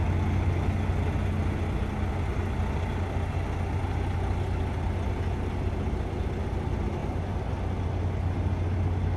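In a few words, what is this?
truck engine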